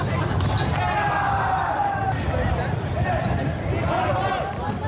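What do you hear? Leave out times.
Din of volleyball play in a large, crowded sports hall.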